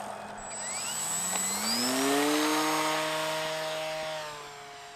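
Electric RC aerobatic plane (E-flite Sukhoi SU-29MM) on its takeoff run. The motor and propeller whine rises steeply in pitch as the throttle comes up about a second in, holds steady and loudest through the climb-out, then fades as the plane flies away near the end.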